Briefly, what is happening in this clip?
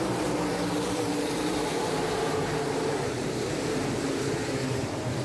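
A pack of super stock dirt-track race cars running under power around the oval, several engines sounding together at a steady pitch.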